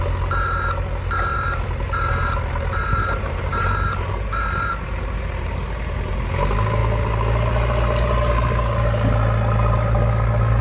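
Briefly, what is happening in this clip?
A battery-powered toy construction vehicle: a steady low hum.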